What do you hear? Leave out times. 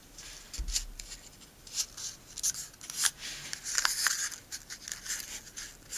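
Hands working blue tape and paper: scattered crinkling, rustling and small ticks as the tape is wrapped round a screw shank and a paper cone is rolled onto it to form a blowgun dart's flight.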